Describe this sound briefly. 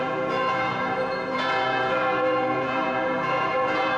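Church bells of Bern's Heiliggeistkirche ringing together in a full peal, their strikes overlapping into a steady, unbroken wash of ringing tones.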